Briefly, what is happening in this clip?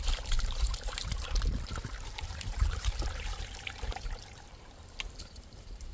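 Water running from a hose pipe into a plastic jerrycan: a faint, uneven pouring trickle.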